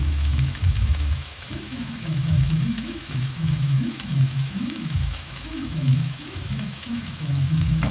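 Frikadellen frying gently in a little sunflower oil in a stainless steel pan over a low gas flame: a soft, steady sizzle, with a few sharper crackles near the end.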